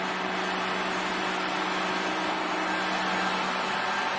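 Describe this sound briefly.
Three-axis gun drilling machine running: a steady mechanical hum with a constant low note and an even hiss over it, unchanging throughout.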